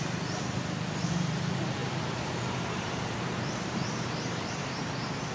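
Steady outdoor background: a constant low rumble and hiss with no clear single source. Short, high, falling chirps repeat a few times near the start and in a quick run of about five, some three and a half to four and a half seconds in.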